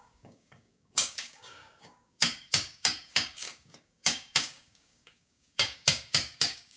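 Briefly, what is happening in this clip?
Claw hammer striking a chisel to chip away the edge of rotten wood flooring, in quick runs of several sharp strikes with short pauses between.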